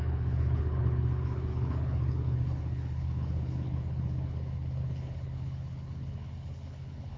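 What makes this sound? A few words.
vehicle engine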